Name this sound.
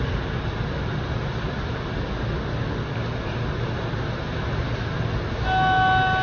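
train horn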